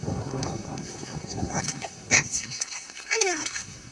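Mud and shallow water sloshing and splashing as a toddler crawls through a flooded rice-paddy field, followed by a short, very high-pitched child's squeal a little after halfway and a brief vocal call with a rising-then-falling pitch near the end.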